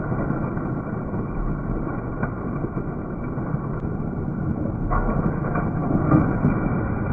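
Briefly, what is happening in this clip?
Mustard greens being added by hand to a steel wok of braised meat and turned with a metal spatula.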